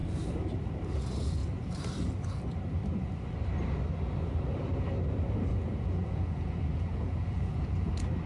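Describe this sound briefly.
Limited express electric train running on the line, heard from inside the carriage: a steady low rumble of wheels on rail.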